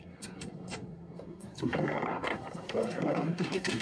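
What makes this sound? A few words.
fishing reel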